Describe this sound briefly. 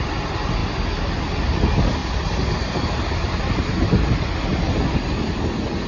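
Diesel multiple unit passenger train running past on the rails.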